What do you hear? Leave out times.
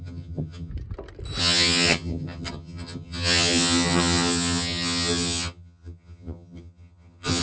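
Cordless drill driving hex-head screws through a plastic solar panel mounting bracket into the panel frame, running in short bursts.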